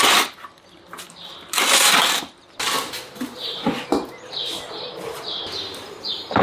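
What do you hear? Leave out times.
A metal roasting pan scraping on the oven's brick floor as it is pulled out.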